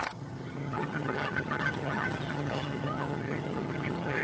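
Waterfowl calling in a park: many short honking calls, with one louder call near the end, over a low steady hum. A burst of crowd noise cuts off just after the start.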